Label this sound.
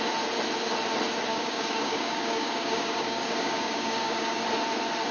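CNC lathe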